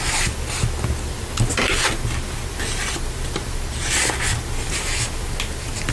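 Paper and card rustling and sliding as tabbed paper dividers are pushed in among a stack of index cards, with a few light scrapes and taps as the stack is squared up.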